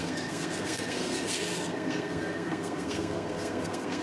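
Crepe paper being peeled and crumpled off a dyed egg by hands in nitrile gloves: soft rustling and crinkling, busiest in the first two seconds.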